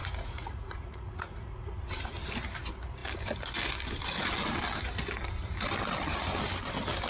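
Packaging crinkling and rustling as a shipped plant is unwrapped by hand. Scattered small clicks give way to two longer bursts of rustling in the second half.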